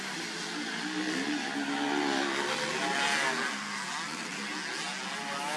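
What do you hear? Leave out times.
Several racing motorcycles with standard underbone ('bebek') engines revving hard on a dirt grasstrack, their pitch rising and falling with throttle and gear changes.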